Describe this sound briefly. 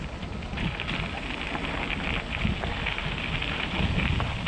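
Wind rumbling over the microphone of a BMX bike riding along a path, with a steady crackling hiss from the tyres rolling over the paving.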